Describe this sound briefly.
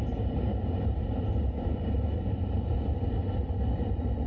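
A stack of sixteen 18-inch subwoofer cabinets with triple-magnet Betavo drivers being sound-checked at very high volume: a continuous deep bass that dominates everything, with a fainter distorted haze above it.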